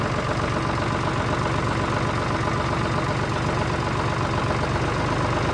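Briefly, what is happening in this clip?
Tractor engine idling steadily with an even chugging pulse, shifting slightly a few times where the sound is cut.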